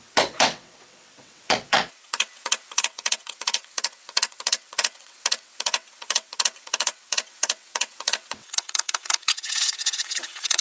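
Narrow woodworking chisel chopping into wood, walked along a mortise line to remove waste: a quick run of crisp clicks, about three a second, with scraping as chips are pared out near the end.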